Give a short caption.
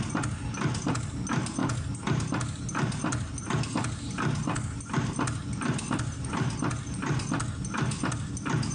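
Strapping-buckle making machine running, its press clacking in a rapid, steady rhythm over a constant mechanical hum.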